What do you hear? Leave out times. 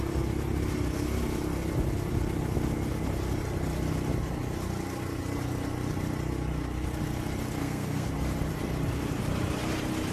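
Motorcycle engine running steadily while riding along at an even speed.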